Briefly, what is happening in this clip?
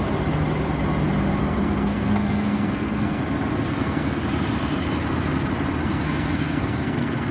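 CC 206 diesel-electric locomotive hauling a passenger train past, its diesel engine running loud and steady with a steady whine over it. The train's wheels run along the rails.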